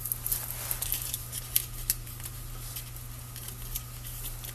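Light handling noises of aluminium foil tape being worked by hand: scattered small clicks and crinkles, with one sharper tick a little under two seconds in, over a steady low hum.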